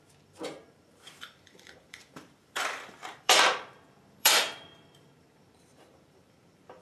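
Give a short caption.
Sheet-steel door panel, its latch and hand tools clanking and scraping on a workbench: a string of irregular metal knocks and clinks, a few ringing briefly.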